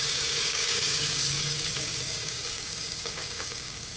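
Chopped garlic and freshly added paprika sizzling in hot oil in a pressure-cooker pot, a steady frying hiss that slowly dies down.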